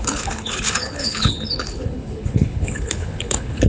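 Cats chewing dry kibble: irregular crunches and clicks. A few short, high bird chirps come about a second in.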